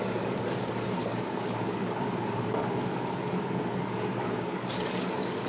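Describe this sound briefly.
Water poured by the tumblerful from a steel tumbler into an electric rice cooker's pot of hot chicken gravy, a steady pouring and splashing sound, with a few brief knocks of the tumbler along the way.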